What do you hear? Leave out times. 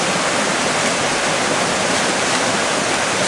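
Steady rushing of river water.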